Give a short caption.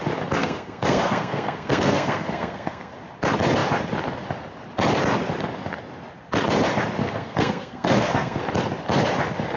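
Argento Sakkara 40-shot 20 mm fireworks cake firing.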